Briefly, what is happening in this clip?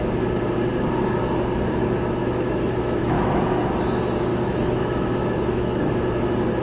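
A steady mechanical drone with several constant whining tones runs throughout. Over it come a few brief knocks and short bursts of noise from racquetball play on the court.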